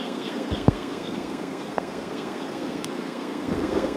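Small birds chirping repeatedly over a steady background hush. About a second in comes a single soft tap, the putter striking the golf ball on a par putt.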